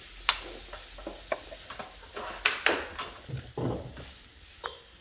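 Monitor power cord being handled and plugged into the power socket on the back of an HP E243p monitor: a string of light clicks and knocks, the sharpest about a half and two and a half seconds in, with a duller thump around three and a half seconds in.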